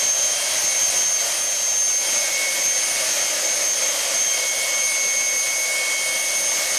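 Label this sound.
jet engine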